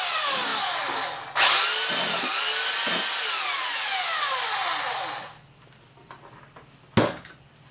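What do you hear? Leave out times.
Handheld belt sander running against the steel head of an old felling axe, grinding the metal.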